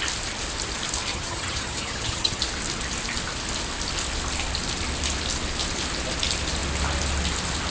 Raining in Ourense (Spain). Recording made at a backyard on christmas eve.
Spain